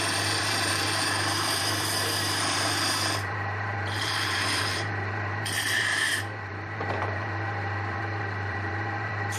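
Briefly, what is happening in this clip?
A homemade bench grinder, a grinding stone on a half-horsepower electric motor, runs with a steady low hum. Steel is pressed against the spinning stone in repeated passes, and the rasping grind starts and stops as the tool touches the wheel and lifts off.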